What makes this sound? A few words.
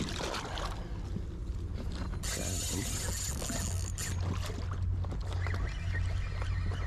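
water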